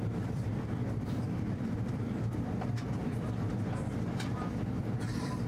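Airbus A330 cabin noise in flight: a steady low drone of the jet engines and rushing air, heard from a seat behind the wing. A few faint ticks sit on top of it.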